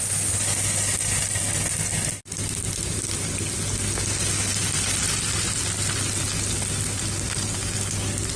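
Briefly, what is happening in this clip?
Grated potato and onion pancake batter frying in hot oil in a pan, a steady sizzle with scattered crackles.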